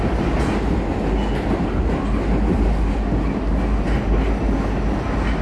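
Subway car in motion, heard from inside the car: a steady, loud rumble of the train running on the rails.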